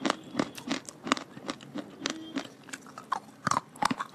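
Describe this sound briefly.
A person chewing and biting crunchy clay pieces, with rapid, irregular crunches.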